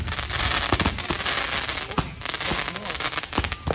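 Fireworks going off: a rapid, irregular run of sharp pops and crackles.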